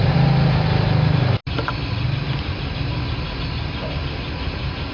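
A steady low mechanical hum, like an idling engine, with a short dropout about one and a half seconds in, a click just after, then quieter.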